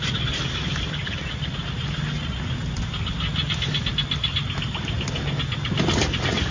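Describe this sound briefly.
Chorus of calling frogs and insects: fast trains of high-pitched pulses that come in bouts, over a low steady hum.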